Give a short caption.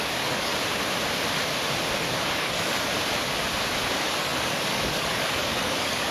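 Waterfall and cascade of a canyon creek pouring over rock slabs into a pool: a steady, even rush of water that doesn't change.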